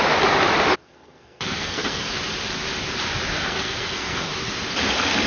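Steady rushing water, an even hiss without tone. It cuts out abruptly to near silence for about half a second about a second in, then returns, and is louder again about five seconds in.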